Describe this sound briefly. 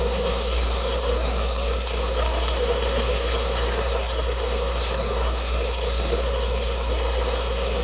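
Lot-O vibratory rock tumbler running, a steady hum as its barrel of agates vibrates in 1000-grit aluminum oxide and borax.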